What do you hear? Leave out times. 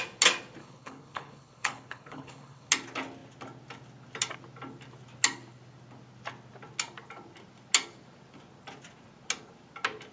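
Handyman high-lift jack being worked by its lever, its climbing pins clicking in and out on the steel bar as it pulls a riding mower up onto a trailer.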